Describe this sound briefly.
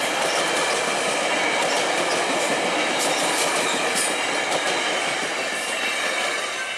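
Level-crossing warning bell ringing in a steady pulsing rhythm as a GO Transit commuter train, led by an MP40PH-3C diesel-electric locomotive, passes over the crossing.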